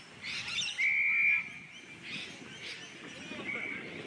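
Umpire's whistle: a steady half-second blast about a second in and a shorter one near the end, over distant shouts from players.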